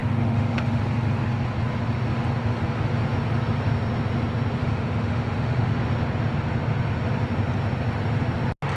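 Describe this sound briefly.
Tracked armored vehicles' diesel engines running as they drive over dirt.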